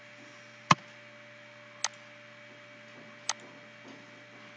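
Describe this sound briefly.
Computer mouse button clicks at irregular intervals, mostly single and sometimes in quick pairs, over a faint steady hum.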